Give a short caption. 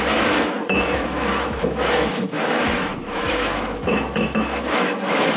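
Two upside-down paper popcorn buckets are slid and shuffled around a tabletop, their rims scraping along the surface in long strokes with short pauses between. A few sharp knocks come in between.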